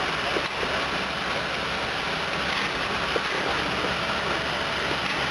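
German steam tank locomotive standing in steam, giving a steady hissing rush with no exhaust beat.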